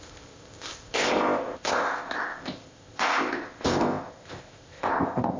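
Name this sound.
handling noise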